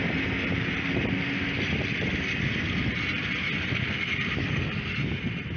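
A pair of coupled ET22 electric freight locomotives rolling past at close range: steady wheel-on-rail rumble and hiss with a low hum from the running gear, fading in the last second as they move off.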